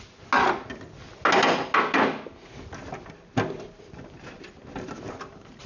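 Hoses and a hose clip being handled and loosened at the humidifier's cylinder base: a few short scraping knocks in the first two and a half seconds, a sharp click at about three and a half seconds, then faint small ticks.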